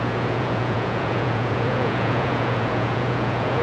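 CB radio on channel 6 putting out loud, steady static with a low hum under it. This is open-channel skip noise while the S-meter shows a signal coming in.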